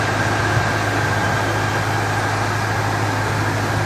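Steady whooshing hum of electric pedestal fans running, with a low steady drone underneath and no change in level.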